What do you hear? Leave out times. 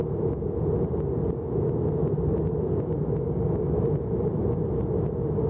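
Airbus A319 cabin noise in flight, heard from a window seat over the wing: the steady drone of the jet engines and rushing air, even and unbroken.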